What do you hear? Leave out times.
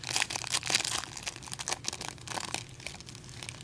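A trading card pack wrapper being torn open and crinkled by gloved hands.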